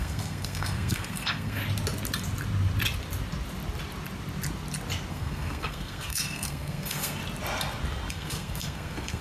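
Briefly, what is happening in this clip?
Person eating chicken feet braised in Coca-Cola: irregular chewing and biting, with scattered sharp clicks and smacks, over a low steady hum.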